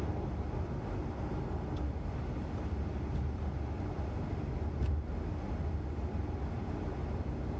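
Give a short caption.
Steady low rumble of a car's tyres and engine heard from inside the cabin while cruising on a dual carriageway, with a faint steady hum and no changes in pace.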